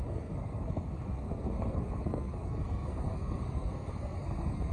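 Steady low rumble of wind buffeting the microphone of a phone carried by a runner.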